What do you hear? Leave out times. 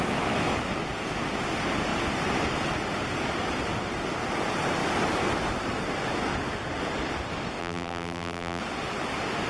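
Steady rush of surf washing against a rocky shore, swelling and easing gently.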